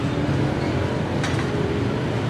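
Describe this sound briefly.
Steady low rumble of street traffic.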